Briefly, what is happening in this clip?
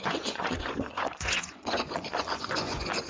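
Close-miked eating: a man slurping cold spicy bibim-myeon noodles mixed with raw beef yukhoe and chewing them, a steady stream of wet mouth clicks broken by several louder slurps.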